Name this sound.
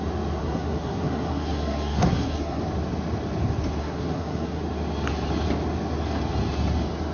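excavator engine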